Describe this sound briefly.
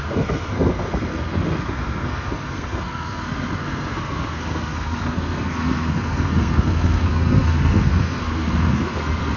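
Liugong B160C crawler bulldozer's diesel engine working under load as it pushes a mound of soil. The low engine drone swells in long stretches and eases briefly between them, with scattered knocks.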